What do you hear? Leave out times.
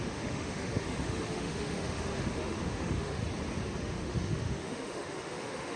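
Ocean surf breaking and washing up the beach in a steady rush, with wind buffeting the microphone.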